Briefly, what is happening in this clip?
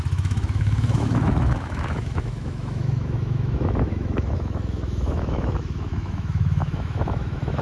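Royal Enfield motorcycle engine running as the bike is ridden, heard from on the bike.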